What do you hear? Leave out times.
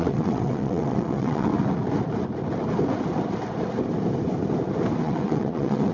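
Strong wind buffeting the microphone throughout.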